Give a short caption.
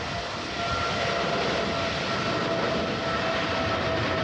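Boeing 777-300ER's twin GE90-115B turbofans at takeoff power during the takeoff roll and lift-off.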